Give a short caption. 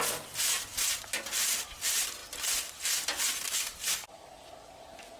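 Bristle hand broom sweeping over clay roof tiles in quick repeated strokes, with short pauses early on.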